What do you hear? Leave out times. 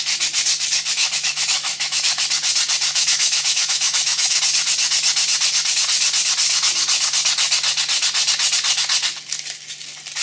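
Sandpaper rubbed by hand over a wooden knife handle in quick, even back-and-forth strokes, shaping it toward its final form.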